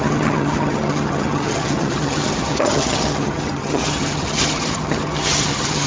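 Spoon spreading mayonnaise over grated vegetables in a ceramic baking dish: soft wet scraping and patting, with a few light clicks of the spoon against the dish from about halfway in.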